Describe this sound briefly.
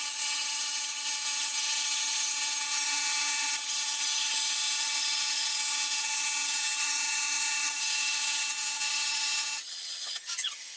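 CNC plasma cutter torch cutting steel plate: a crackling hiss.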